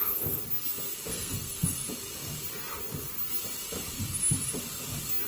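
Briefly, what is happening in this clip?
Automatic folding N95 mask production line with valve welding, running.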